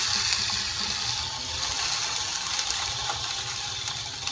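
Steady sizzling and simmering hiss from butter and boiling water in a hot 15¼-inch Lodge cast-iron fry pan.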